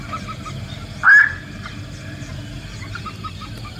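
A black-crowned night heron gives one loud, harsh, short call about a second in, over a quiet open-air background with faint rows of quick short notes.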